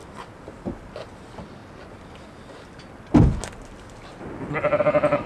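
A single heavy thump about three seconds in, then a short, rapidly wavering animal bleat about a second later.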